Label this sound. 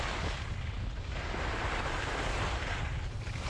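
wind noise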